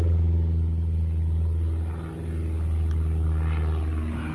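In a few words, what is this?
engine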